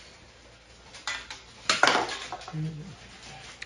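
A few light metallic clinks and knocks from handling around a bare engine block and crankshaft. The loudest comes about two seconds in, with a short ring after it.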